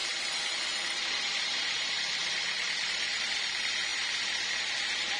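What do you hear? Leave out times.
Band sawmill blade cutting lengthwise through a teak beam: a steady high whine over a constant hiss.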